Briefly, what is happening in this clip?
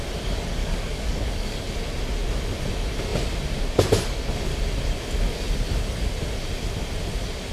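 Passenger train running round a curve, heard from an open coach door: a steady rumble of wheels on track.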